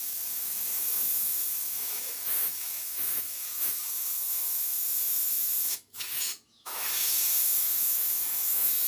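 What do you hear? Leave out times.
Airbrush spraying paint in a steady hiss, cutting out briefly a few times as the trigger is released.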